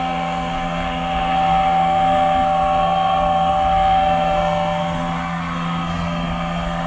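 Electric air pump of an automotive smoke tester running steadily, a buzzing hum with a few fixed tones that swells slightly in the middle, as it pushes smoke into the intake during a vacuum leak test.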